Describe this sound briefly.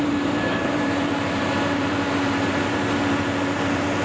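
Terex RT665 rough-terrain crane running steadily, its engine and hydraulics making a continuous drone.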